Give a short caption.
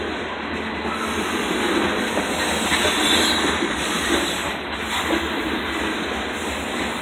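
Covered hopper cars of a freight grain train rolling past at trackside, with steady wheel-on-rail noise from the cars.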